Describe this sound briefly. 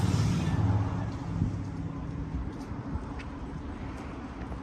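A car driving past.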